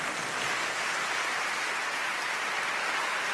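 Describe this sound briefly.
Large audience applauding. The applause breaks out at once and holds steady.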